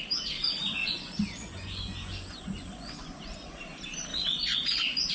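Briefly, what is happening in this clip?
Songbirds chirping and chattering in quick clusters of short high calls.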